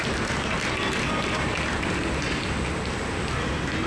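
Outdoor ballfield ambience: a steady noise bed with faint, distant voices of players and spectators.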